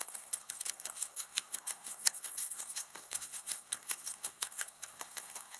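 Footsteps on a gravelly hiking path, sped up into a rapid, irregular patter of crunching steps, several a second.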